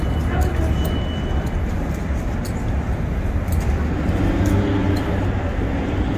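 Steady low rumble of a subway train running in the tunnel, heard from the station platform, with a few scattered clicks.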